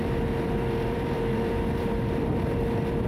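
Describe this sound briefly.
FriendshipBoat water taxi's engine running steadily underway.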